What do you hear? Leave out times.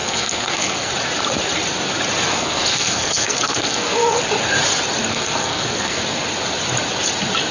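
Rambutan wine trickling and dripping through a strainer as the fermented fruit pulp is squeezed out, a steady quiet trickle with a few small ticks.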